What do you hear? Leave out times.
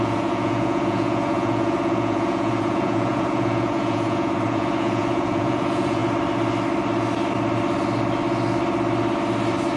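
Air compressor running steadily, with a fast pulsing hum, while a gravity-feed spray gun hisses as it sprays finish.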